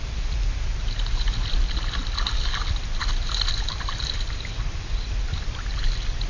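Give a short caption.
A hooked rainbow trout splashing and thrashing at the surface beside an inflatable boat as it is played in, over a steady low rumble.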